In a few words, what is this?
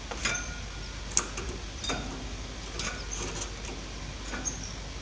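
clicks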